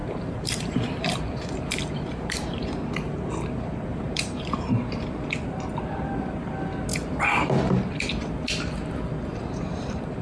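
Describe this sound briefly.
Close-miked mouth sounds of a man eating salted egg shrimp and rice by hand: chewing, crunching and frequent sharp wet smacks of lips and fingers.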